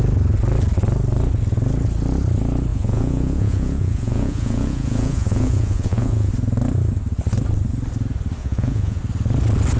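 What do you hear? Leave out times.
KTM 450 single-cylinder four-stroke dirt bike engine running at low revs, its pitch wavering, with scattered short knocks and scrapes.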